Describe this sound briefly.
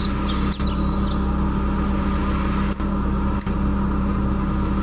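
Double-collared seedeater (coleiro) singing in the wild: three short phrases of quick, high, sweeping notes over a steady low hum.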